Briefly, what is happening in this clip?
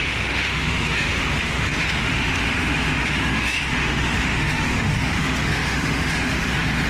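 Stone crushing production line running: a steady mix of low machinery rumble from crushers and conveyors with a constant hiss over it.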